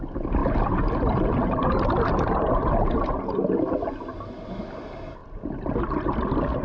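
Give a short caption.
Scuba diver's regulator breathing underwater.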